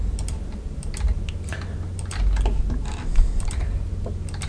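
Scattered, irregular clicks of a computer keyboard and mouse, over a low steady hum.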